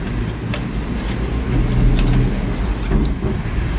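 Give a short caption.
A smartphone's cardboard box and inserts being handled.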